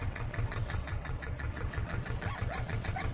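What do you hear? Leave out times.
Same tractor's diesel engine running steadily.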